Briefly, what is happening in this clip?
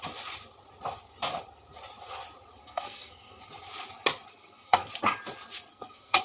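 Scattered light taps, knocks and rustles of hands handling cake decorations and the metal turntable.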